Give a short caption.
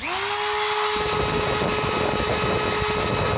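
Power drill boring through a plastic GoPro mount.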